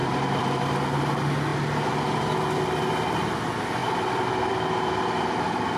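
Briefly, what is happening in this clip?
Vehicle engines idling with a steady low hum.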